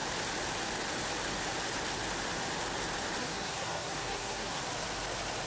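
Steady airliner cockpit noise flying through heavy rain in cloud: an even hiss of airflow and rain on the windshield over a low engine hum.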